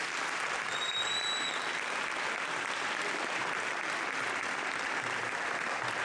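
Audience applauding steadily after a youth choir's performance, with a brief high whistle about a second in.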